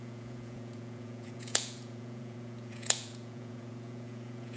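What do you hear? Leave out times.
A steady electrical hum, with sharp clicks and knocks from yarn, scissors and a notebook handled on a wooden tabletop.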